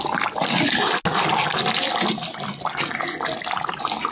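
Chicken curry bubbling and simmering in a kadhai over a wood fire, cooked and ready to come off the heat. The sound cuts out briefly twice.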